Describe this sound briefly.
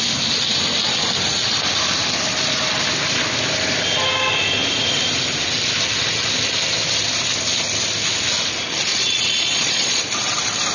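Water jet from a garden hose spraying over a small tractor's engine and wheels and splashing onto wet paving: a steady hiss and patter.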